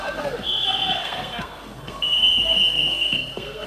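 Two faint blasts of a referee's whistle: a short high one about half a second in and a longer, slightly lower one from about halfway to near the end.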